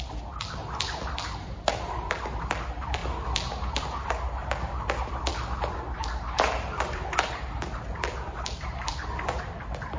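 A jump rope skipped on a wooden gym floor, the rope slapping the floor in a steady rhythm of about three sharp ticks a second.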